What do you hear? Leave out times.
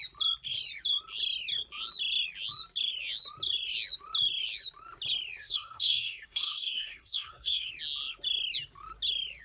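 Javan pied starlings (jalak suren) calling in a cage.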